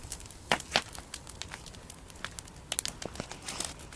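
Wood fire crackling, with sharp irregular pops: two loud ones about a second in and a quick cluster near the end.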